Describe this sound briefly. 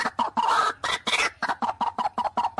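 White-breasted waterhen calling.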